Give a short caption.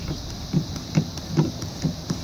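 Hand screwdriver turning a screw through a plastic hinge into a plastic ice chest lid.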